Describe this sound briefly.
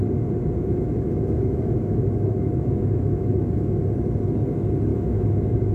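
Cabin noise of a high-wing turboprop airliner on final approach with its landing gear down: a steady, unbroken drone of engines and airflow, with a low hum and a constant mid-pitched tone running through it.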